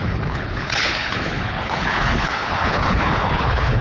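Ice hockey skate blades carving and scraping the ice, with the steady rumble of air rushing over a helmet-mounted action camera's microphone, and a sudden burst of noise about a second in.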